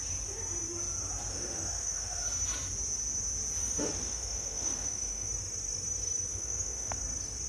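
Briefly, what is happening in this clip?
Crickets trilling in one steady, high, unbroken tone, over a low background rumble with a few soft knocks.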